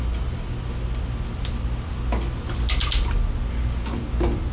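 Click-type torque wrench ratcheting a lug nut tight: a few scattered metallic clicks, then a quick run of three or four ratchet clicks about three seconds in.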